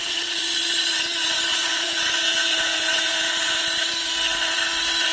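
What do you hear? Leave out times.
A small high-speed handheld rotary tool with a thin cut-off disc cutting a steel section, a steady high motor whine under a harsh grinding hiss.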